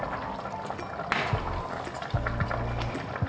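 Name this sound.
stirring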